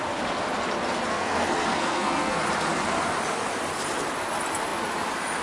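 Road traffic passing a roadside bus stop: a steady rush of tyres and engines that swells slightly a couple of seconds in.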